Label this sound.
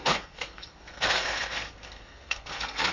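masking paper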